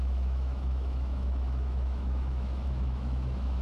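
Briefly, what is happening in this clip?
Bass boat's outboard motor running with the boat under way, its drone mixed with a loud rushing noise.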